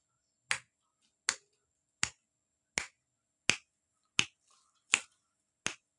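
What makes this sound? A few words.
myna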